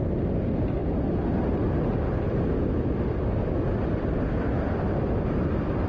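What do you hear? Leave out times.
Wind rushing over the microphone of a mountain bike's action camera during a fast descent, with the tyres rolling on cracked pavement: a loud, steady, deep rush.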